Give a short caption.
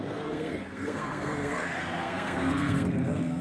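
Small dirt bike engine revving up and falling back again and again as it rides past, with wind noise on the microphone.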